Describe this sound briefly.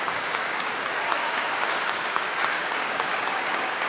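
Large audience giving a standing ovation.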